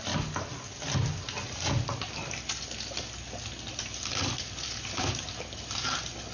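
Chef's knife slicing scallions on a plastic cutting board: slow, uneven knocks of the blade striking the board, roughly one a second, with a pause in the middle.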